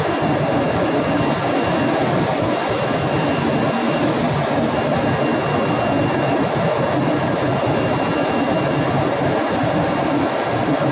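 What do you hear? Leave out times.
AccTek AKM2130 automatic-feeding ATC CNC router running, a steady rushing machine noise.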